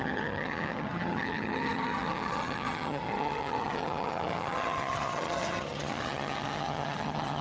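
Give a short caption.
A silver Audi R8 and a white Audi estate pulling away from the drag strip start line and accelerating hard side by side. Their engine notes climb and drop back at each gear change, several times over.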